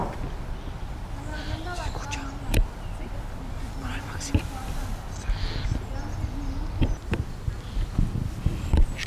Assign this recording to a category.
Soundscapes > Nature